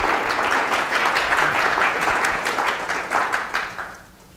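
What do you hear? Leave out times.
Lecture-hall audience applauding.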